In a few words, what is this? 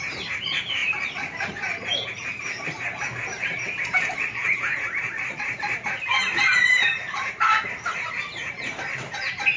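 rooster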